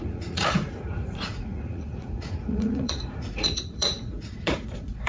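Kitchen knife knocking on a wooden cutting board as bell pepper is sliced, with light clinks as pieces are put into a glass jar. About eight short, sharp knocks and taps, the loudest near the end.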